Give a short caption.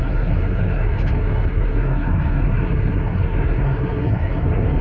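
Volvo EC480D excavator's diesel engine running steadily, heard from inside the cab: a deep, even rumble with a steady whine above it as the upper structure swings round.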